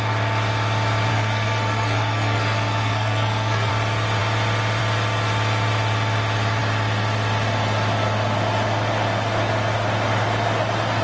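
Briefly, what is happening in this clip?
Cummins L10 turbo diesel engine of a 1992 Ford L9000 crane truck running steadily.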